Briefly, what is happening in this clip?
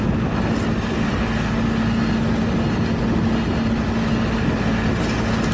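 Diesel engine of a TS80 tracked skid steer loader running steadily while the machine drives and pushes dirt with its bucket.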